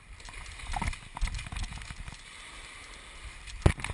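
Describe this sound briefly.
Sea water splashing and sloshing around a chest-mounted GoPro on a golden retriever moving through shallow water.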